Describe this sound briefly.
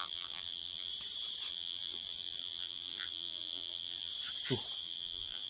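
Steady, shrill chorus of forest insects buzzing in several high pitches at once, with no let-up.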